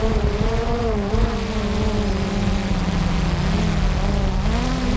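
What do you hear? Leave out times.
An engine running steadily and loudly, its pitch wavering slightly up and down, over a constant rushing noise.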